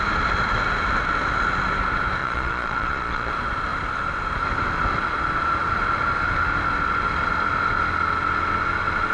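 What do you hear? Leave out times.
Motorcycle ridden along an open road, its engine running under wind rush on the handlebar-mounted camera, with a steady high whine throughout.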